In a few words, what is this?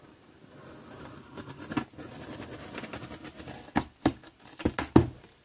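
cardboard box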